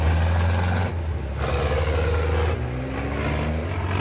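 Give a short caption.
Diesel farm tractor engines running hard under heavy load as the tractors pull against each other in a tug-of-war.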